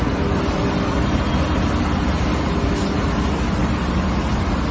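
Bawoo V67 skid steer loader's engine running steadily as the machine pushes into a dirt pile, with a faint whine coming and going twice.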